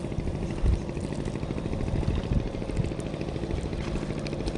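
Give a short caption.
Steady hum of a motorboat engine running on the water.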